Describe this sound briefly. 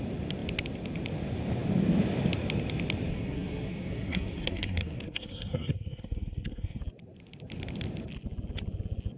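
Rough sea surging and washing over rocks and shingle, in slow swells of loudness, with wind on the microphone and scattered sharp clicks.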